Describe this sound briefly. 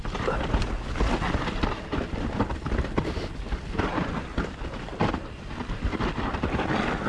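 Santa Cruz Bronson full-suspension mountain bike riding down a dirt woodland trail: tyres rumbling over dirt and roots, the bike rattling and knocking, and wind buffeting the camera microphone.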